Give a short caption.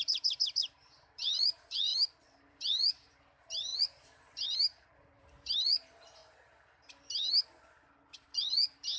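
Male olive-backed sunbird singing vigorously.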